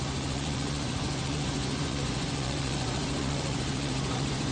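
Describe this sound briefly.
Helicopter rotor and turbine heard from inside the cabin in flight: a loud, steady low hum with a rapid beat underneath.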